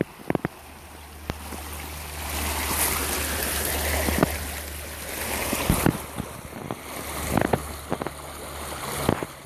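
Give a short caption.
Small rocky stream rushing and splashing over stones in a steady wash.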